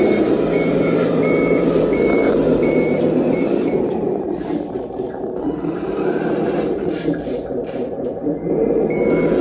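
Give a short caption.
Onboard sound system of a 1/14-scale RC tractor truck playing a diesel truck engine sound that swells louder at times as the truck is driven.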